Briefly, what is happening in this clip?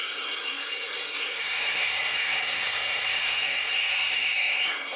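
Handheld angle grinder cutting through a thin 0.75 mm light-steel channel.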